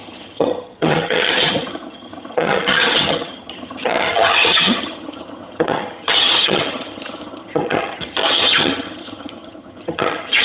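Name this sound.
hand plane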